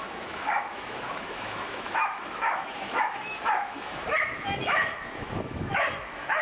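A small dog barking: about ten short, high yaps spread out, one or two a second, after a brief louder noise at the very start.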